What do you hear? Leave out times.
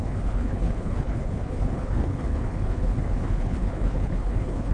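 Steady low background rumble with a faint steady hum, unchanged throughout.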